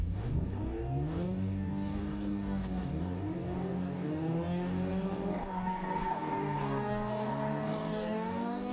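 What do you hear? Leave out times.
Honda four-cylinder engines launched in a drag race, the revs climbing with a dip at a gear change.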